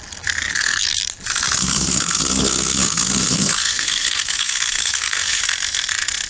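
Barbie-size wind-up toy telephone: its clockwork is wound with ratcheting clicks, then about a second in its tiny internal bell starts ringing rapidly and keeps going steadily, like a little phone ringing.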